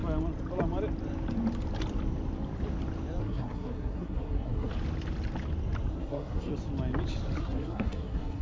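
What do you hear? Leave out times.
Steady low rumble of wind and water aboard a boat, with scattered knocks and clicks of fishing gear and faint, muffled voices.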